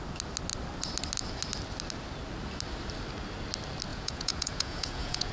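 Irregular light, sharp clicks and taps, about two dozen of them in quick uneven succession, over a faint steady background.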